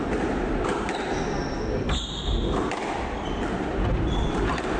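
A squash rally: the hard rubber ball knocks sharply off rackets and the court walls about once a second, with short high squeaks of court shoes on the wooden floor. The sound echoes in the enclosed court.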